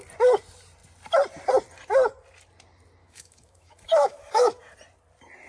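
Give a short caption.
Young coonhounds barking treed up at a raccoon in a tree.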